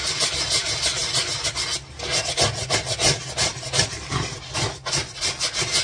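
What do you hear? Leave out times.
Bristle scrubbing brush scrubbing a wet reflective puffer jacket with detergent in rapid back-and-forth strokes, with a few short pauses.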